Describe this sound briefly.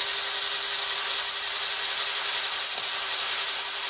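Cordless drill with a 32 mm bit boring a cable access hole through a black plastic headlight bowl.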